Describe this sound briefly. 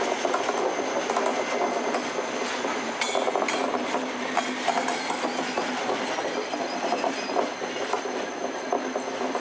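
Thello night train of Trenitalia couchette coaches rolling past, its wheels clacking over rail joints in irregular clicks, with a thin steady high squeal above the rumble.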